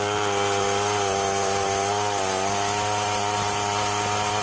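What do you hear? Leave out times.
Large petrol chainsaw with a long bar cutting into a big mahogany trunk at full throttle, its engine note dipping and recovering again and again as the chain bogs in the wood.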